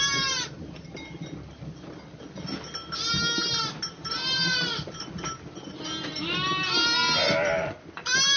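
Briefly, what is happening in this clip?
Flock of sheep bleating: a steady run of calls, many overlapping, some of them high-pitched.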